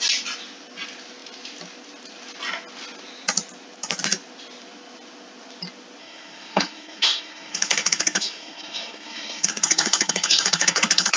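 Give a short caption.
Computer keyboard clicks: scattered single keystrokes and clicks for most of the time.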